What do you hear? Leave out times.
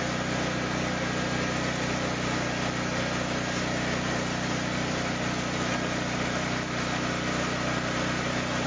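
A small engine running at a steady speed under a constant rushing hiss, while a coal forge fire burns hard.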